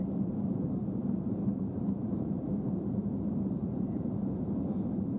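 Steady low roar of an Airbus A320-200 in flight, heard inside the cabin from a seat over the wing: engine and airflow noise with a steady hum.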